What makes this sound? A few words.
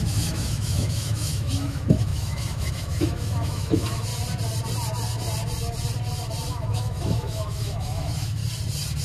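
rubbing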